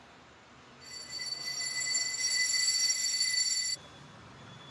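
A loud, high-pitched metallic ringing squeal with several steady tones at once; it builds up over about three seconds from just after half a second in, then cuts off suddenly.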